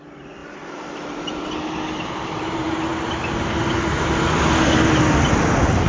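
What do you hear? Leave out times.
A van coming up the road and passing close by.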